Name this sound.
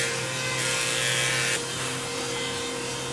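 thickness planer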